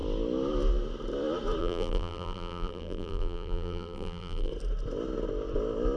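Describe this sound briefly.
Yamaha YZ250 two-stroke motocross bike engine revving hard as it is ridden around a dirt track, its pitch rising and falling over and over with throttle and gear changes, heard close up from an onboard camera.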